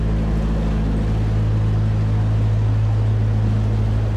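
Narrowboat's inboard engine running steadily under way, a constant low drone.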